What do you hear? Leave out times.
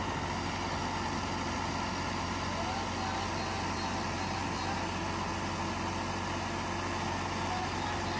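Two diesel farm tractors, a Sonalika 750 and a New Holland 3630, revving up and working against each other in a tractor tug-of-war.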